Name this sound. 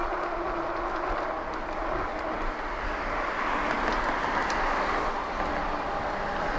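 wind noise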